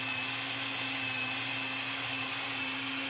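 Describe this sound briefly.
Countertop blender motor running steadily at high speed, blending a liquid tomato mixture with a piece of onion.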